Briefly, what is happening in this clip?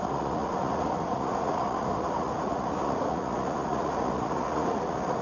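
Nanjing Metro airport express train running at speed on an elevated track, heard from inside the car: a steady, even running noise of wheels on rail.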